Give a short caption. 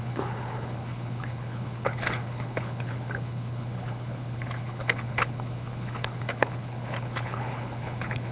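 Scattered light clicks and taps of fingers and a pick working yarn off the plastic needles of a circular knitting machine during casting off, over a steady low hum.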